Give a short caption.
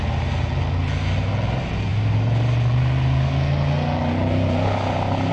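Rock-crawler buggy's engine running hard under load.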